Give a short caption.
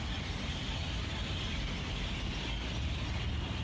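Steady rumble of city street traffic with the dense, continuous chatter of a large flock of birds in the street trees laid over it, the bird noise thick enough to compete with the traffic.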